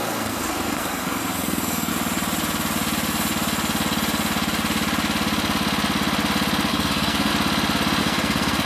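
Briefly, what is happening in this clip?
Woodland Mills HM130MAX portable bandsaw mill's engine running steadily under load as the saw head is pushed through a log.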